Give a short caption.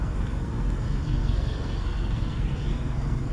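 Several songbirds singing.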